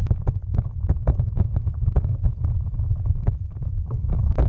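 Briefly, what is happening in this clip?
A bicycle ridden over a rough towpath, heard through a bike-mounted action camera: a steady low rumble, with frequent sharp knocks and rattles as the bike and camera mount jolt over the uneven surface.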